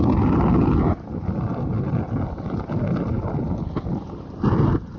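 Noisy roar of racing bullock carts and the motorbikes following them on the road, with hooves and engines mixed together. It is loudest for about the first second, with a shorter loud burst near the end.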